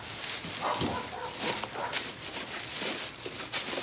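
Plastic garbage bags rustling and crinkling as trash is rummaged through by hand, with a few short pitched yelps about half a second in.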